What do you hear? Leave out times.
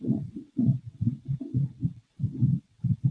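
Muffled, indistinct talking: low voices with the words not made out, coming in short syllable-like bursts.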